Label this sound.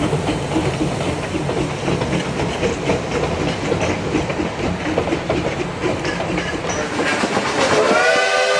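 steam train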